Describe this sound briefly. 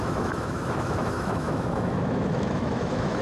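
Speedboat running at speed over open sea: a steady, loud mix of engine, water rushing past the hull and wind buffeting the microphone.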